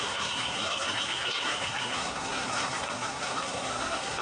Soundscapes > Nature
Sound of Northern Cardinal calling during rain in Sarasota, Florida. Zoom H4nPro